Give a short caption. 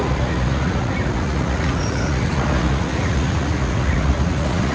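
Outdoor street ambience: a steady low rumble.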